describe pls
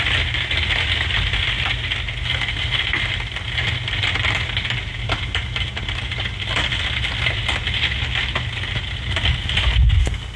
Sound effects > Natural elements and explosions
Rain on a Plastic Roof
The sounds of rain falling on a plastic roof. Recorded 27th August in Somerset, England. Recorded with a Google Pixel 9a phone. I want to share them with you here.